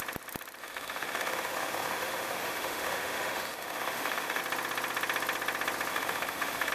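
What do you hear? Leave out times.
Ford 1.9-litre four-cylinder engine idling with a knock from the bottom end, its note dipping and changing several times as spark plug wires are pulled one cylinder at a time. The knock changes most with number one cylinder cut out, which points to a rod bearing or piston problem: rod knock.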